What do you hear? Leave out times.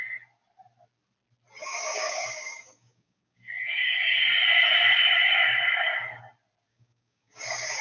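A woman's slow, deep yogic breathing, each breath plainly audible.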